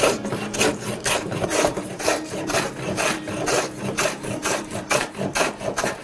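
Metal hand plane cutting shavings across the grain of a wooden bench top in quick short strokes, about two a second, taking down high spots to flatten it.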